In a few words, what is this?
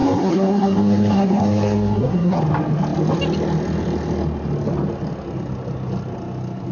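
motorcycle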